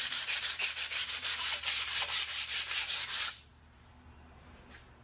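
Sandpaper rubbed quickly back and forth along a 3/8 inch solid steel rod, in rapid rasping strokes, several a second, scouring off weld spatter. The rubbing stops about three and a half seconds in.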